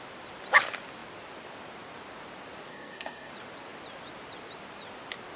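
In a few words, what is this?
fishing rod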